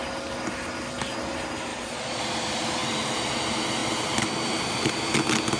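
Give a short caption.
Vacuum cleaner running steadily with its motor whine, sucking up shredded tissue paper from carpet.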